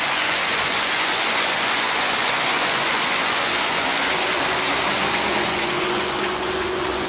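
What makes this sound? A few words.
fountain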